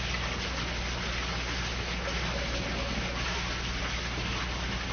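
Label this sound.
background noise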